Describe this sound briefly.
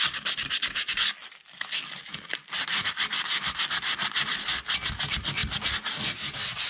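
Hand sanding of a rusty metal ice cream maker canister with sandpaper and a sanding sponge, rubbed back and forth in fast, even strokes. The scraping breaks off for a few brief pauses.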